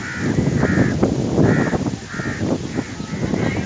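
A crow cawing repeatedly, about six short caws at a steady pace, over low background noise.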